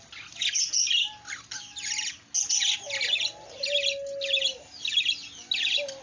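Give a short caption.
A flock of budgerigars chattering.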